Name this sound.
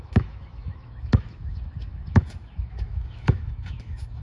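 basketball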